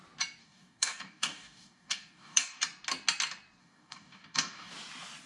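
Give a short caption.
Small ratchet socket wrench being worked on a bolt: irregular metallic clicks and clinks, some single, some in quick clusters of ratchet ticks.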